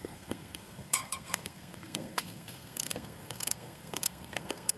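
Knife slicing crisp celery in the hand: a string of short, crisp cuts at an uneven pace, a few of them sharper and louder.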